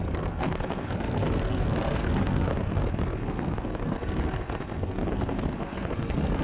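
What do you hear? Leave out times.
Airflow rushing over the microphone of an RC flying wing's onboard camera in flight, a steady loud wind noise.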